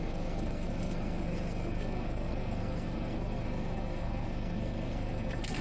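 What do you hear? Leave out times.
Car engine idling, heard from inside the cabin as a steady low hum.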